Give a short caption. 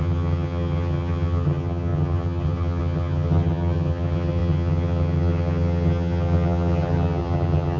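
Motorcycle engine breathing through an Akrapovic header and the stock muffler, recorded onboard while riding.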